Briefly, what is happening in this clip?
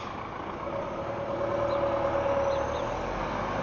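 Street traffic noise: vehicles running and passing along the road.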